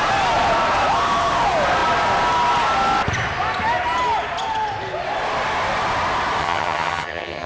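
Basketball game sound in a gym: sneakers squeaking on the hardwood court and a basketball bouncing, over a loud crowd. The sound changes abruptly twice, near the middle and near the end.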